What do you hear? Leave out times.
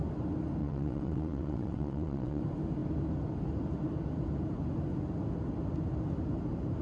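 Steady low-pitched cabin noise of a Boeing 737-700 in flight, its CFM56 engines and rushing airflow heard from inside the cabin at a window seat by the wing. The noise stays even throughout.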